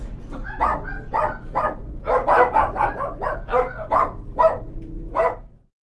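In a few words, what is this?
dog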